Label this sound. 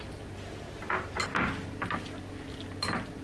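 chopsticks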